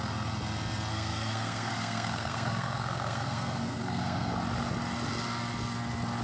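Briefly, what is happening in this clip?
Kolb ultralight's pusher engine and propeller running steadily as the aircraft taxis on grass.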